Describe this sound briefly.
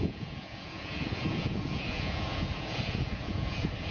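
Aircraft engine running: a loud, rough, steady rumble with a rushing hiss above it.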